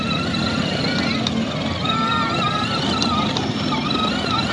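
Battery-powered ride-on toy motorcycle driving over brick paving: its small electric motor running and its plastic wheels rumbling steadily, with faint wavering high sounds in the background.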